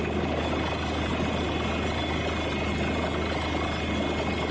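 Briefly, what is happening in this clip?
Truck-mounted borewell drilling rig running steadily at work: a loud, unbroken engine-and-compressor drone with a low hum underneath, while the bore blows out muddy water.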